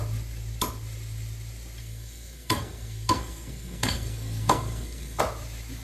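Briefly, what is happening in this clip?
A cleaver chopping boiled chicken on a thick wooden chopping block.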